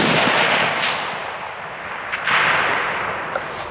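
A single rifle shot from a Ruger SFAR semi-automatic .308 rifle, a sharp crack that rings out and dies away over about a second. A second, softer boom follows about two and a half seconds in.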